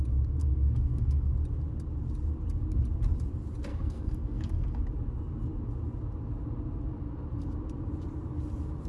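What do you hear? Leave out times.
A car on the move: steady low engine and road rumble, with faint clicks and rattles now and then.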